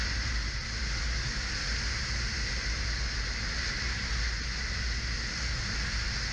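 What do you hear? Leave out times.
Snowmobile running at a steady cruising speed, its engine and track noise holding level and mixed with rushing wind.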